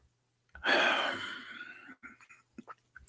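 A man's breathy sigh into the microphone about half a second in, fading out over most of a second, followed by a few faint clicks and a short breath near the end.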